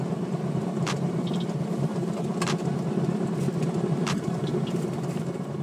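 Cessna 172's piston engine running at low taxi power as the plane rolls along the pavement, a steady drone heard from inside the cockpit. Sharp ticks come about every one and a half seconds, and the sound begins to fade near the end.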